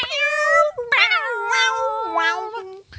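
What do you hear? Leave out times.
A woman's voice vocally imitating a wailing electric-guitar riff.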